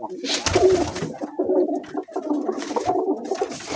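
A flock of domestic pigeons cooing continuously in a small loft, with a few short rustles among the birds.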